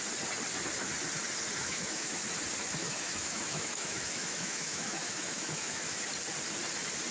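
Heavy rain falling steadily during a hailstorm, an even hiss with no separate impacts standing out.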